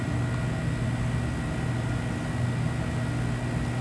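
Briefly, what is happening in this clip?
Steady low mechanical hum with a faint high steady whine, the even running of room machinery such as ventilation; no distinct scrapes or knocks stand out.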